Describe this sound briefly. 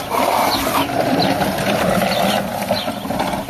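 A plastering trowel scraping and slapping wet plaster onto a house wall in short, repeated strokes.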